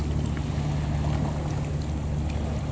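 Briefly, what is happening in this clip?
Seaside ambience at a concrete seawall: a loud, steady low rumble with wind and water noise.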